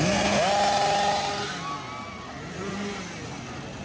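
Chainsaw revving: the engine pitch climbs quickly over about half a second and holds at high revs for about a second, then drops back. A smaller rev comes near the end of the third second.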